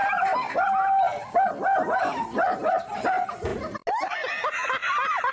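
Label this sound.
dog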